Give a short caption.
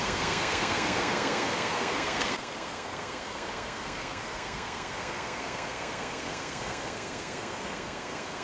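Ocean surf washing steadily against the rocks at the foot of sea cliffs, with wind buffeting the microphone.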